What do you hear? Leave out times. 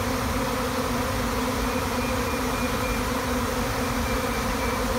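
A honeybee swarm buzzing in a steady, dense hum as thousands of bees fly around and settle into a swarm trap box.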